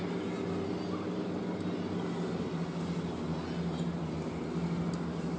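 Engine of a rigid inflatable boat running at a steady cruising speed: an even, unbroken drone over water noise.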